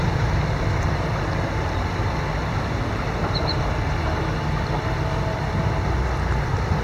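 Steady rush of a shallow river running over a gravel bed, with a low rumble of wind on the microphone. Two brief high chirps sound about three seconds in.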